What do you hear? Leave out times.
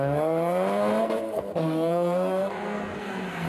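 Rally cars at full speed on a tarmac stage, one after another. Their engines climb hard in pitch and drop back again and again with gear changes and braking, with tyre squeal through the corners.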